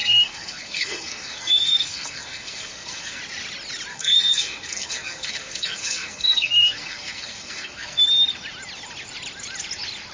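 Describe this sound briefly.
A pair of rosy-patched bush-shrikes calling in courtship display.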